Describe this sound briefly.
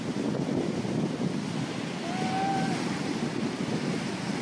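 Sea surf washing and breaking on a sandy beach, a steady rushing, with wind buffeting the microphone.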